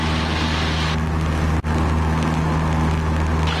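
Cessna 172P's four-cylinder Lycoming engine and propeller running steadily at climb power, heard from inside the cabin, with a momentary dropout a little under two seconds in.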